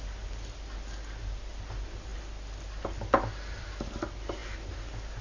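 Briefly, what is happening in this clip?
Hands spreading raw minced meat inside a Lebanese flatbread.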